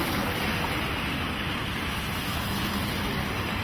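Steady rushing outdoor noise of wind, with the low rumble of wind on the microphone and street traffic beneath it.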